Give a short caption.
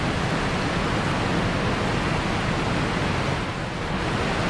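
Steady rushing noise of wind and churning wake water heard aboard a moving boat.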